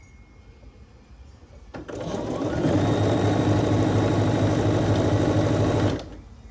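Computerized sewing machine stitching a seam in pieced quilt fabric: it starts about one and a half seconds in, runs up to speed, hums steadily for about three seconds, then stops.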